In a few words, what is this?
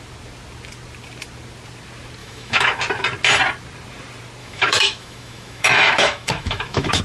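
rotisserie spit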